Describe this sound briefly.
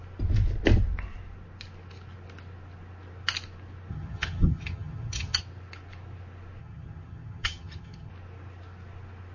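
Light clicks and ticks of small metal reel parts and a screwdriver being handled while a screw and nut are fitted back into a Daiwa Sealine 300H fishing reel.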